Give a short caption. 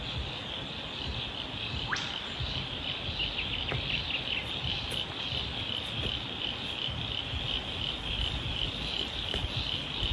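Steady, high, finely pulsing chorus of calling animals, with low rumbles and a few soft thumps now and then.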